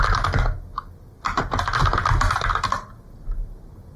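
Typing on a computer keyboard: a short run of rapid keystrokes, then a longer run starting about one and a half seconds in, stopping about three seconds in.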